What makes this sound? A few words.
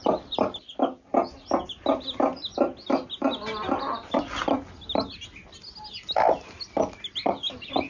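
hen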